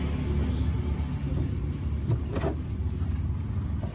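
Steady low rumble of a vehicle engine running close by, with a few short light knocks over it.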